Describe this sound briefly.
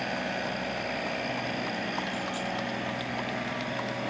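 John Deere 3025E compact tractor's three-cylinder Yanmar diesel running steadily as the tractor is driven, with a few brief knocks.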